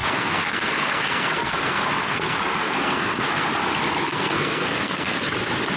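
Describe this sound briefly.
Mountain stream flowing, a steady rush of water, with a few light taps.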